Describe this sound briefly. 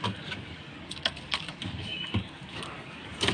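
Thin embossed metal inner liner of a chest freezer crinkling and crackling as it is peeled back by hand from the foam insulation, in quiet, scattered clicks and crackles.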